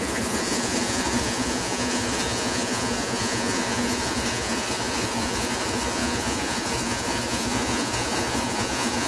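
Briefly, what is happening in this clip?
Countertop blender motor running steadily, stirring a balsamic vinaigrette while canola oil is poured in slowly through the lid so that the dressing emulsifies and does not separate.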